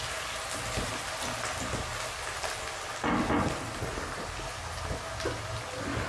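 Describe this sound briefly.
Chopped garlic, onion and ginger sizzling in hot oil in an aluminium kadhai, a steady gentle frying hiss as the aromatics brown.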